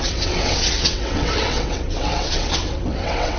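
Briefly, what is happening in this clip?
A man breathing hard during floor exercise.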